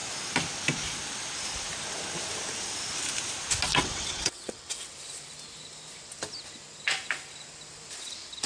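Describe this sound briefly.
Scattered light knocks and taps, about a dozen.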